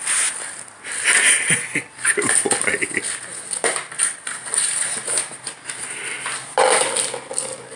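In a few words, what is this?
plastic cup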